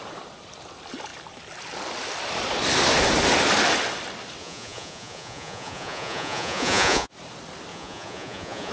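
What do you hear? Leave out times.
Waves washing at the water's edge, mixed with wind buffeting the microphone.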